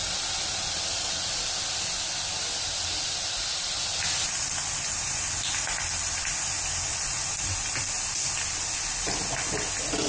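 Strands of gram-flour sev dough deep-frying in hot oil: a steady sizzle, with a few louder knocks near the end.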